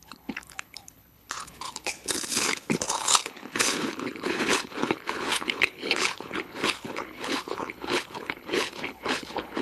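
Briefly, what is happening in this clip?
Close-miked biting and crunching of a wafer ice cream cone, with wet chewing mouth sounds.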